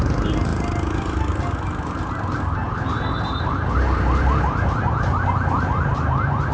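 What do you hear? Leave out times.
Ambulance siren in a fast yelp, rapidly repeated rising sweeps, heard over the motorcycle's running engine and street traffic.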